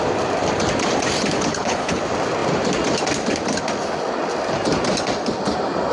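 Narrow-gauge passenger coaches rolling past close by, their wheels clicking irregularly over the rail joints above a steady rolling rattle.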